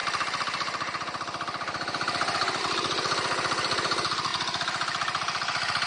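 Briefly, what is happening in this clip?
Single-cylinder air-cooled Z170F diesel engine of a 4 hp portable water pumpset running steadily under load with a rapid clatter, while water gushes from the pump's discharge pipe.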